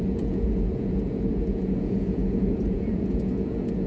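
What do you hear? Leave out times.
Airliner cabin noise while taxiing after landing: the jet engines' steady rumble with two constant low hums, heard from inside the cabin.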